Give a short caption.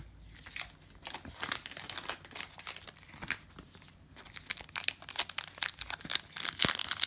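A plastic-foil trading-card pack wrapper crinkling and being torn open by hand. It starts quiet with scattered crackles.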